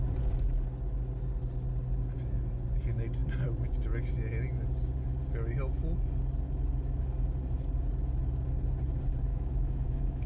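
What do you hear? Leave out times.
Steady low rumble of engine and road noise inside a Toyota Fortuner's cabin while it drives along.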